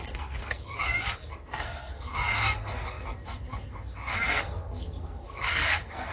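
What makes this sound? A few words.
chicken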